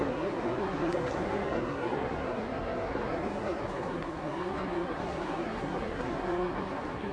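Ship's engines running: a steady rumble with several held humming tones over it, easing off slightly.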